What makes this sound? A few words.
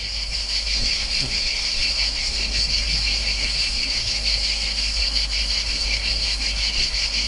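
insects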